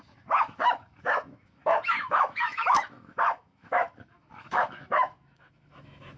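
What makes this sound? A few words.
dog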